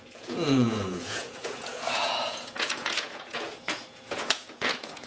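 Cardboard box flaps and packing paper rustling and crinkling as hands pull out the paperwork, with many sharp crackles. A man's short wordless vocal sound with falling pitch, about half a second in, is the loudest moment.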